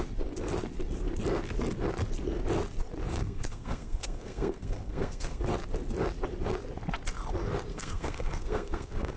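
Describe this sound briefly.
Close-miked eating sounds: crunchy bites and rhythmic chewing with many small crackles and clicks, as a white piece of food coated in green powder is eaten.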